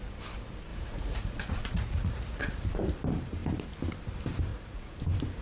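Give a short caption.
Pembroke Welsh corgi puppy biting and tugging at a rope toy close to the microphone.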